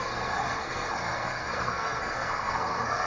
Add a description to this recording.
Near the amusement park called Walibi, you can hear the children playing loudly.